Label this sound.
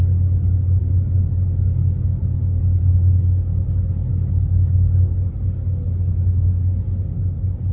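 background rumble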